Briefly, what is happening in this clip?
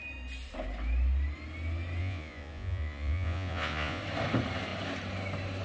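Heavy diesel engine of construction machinery running with a deep rumble and rising and falling revs, with a few sharp knocks.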